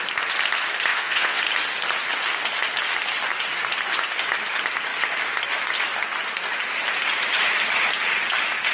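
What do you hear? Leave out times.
Large audience applauding, a dense, steady mass of hand claps.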